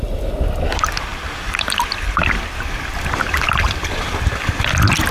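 Water heard through a camera held in the sea: a muffled underwater rumble with scattered clicks and bubbling as snorkelers kick with their fins, then water sloshing and splashing once the camera comes up at the surface partway through.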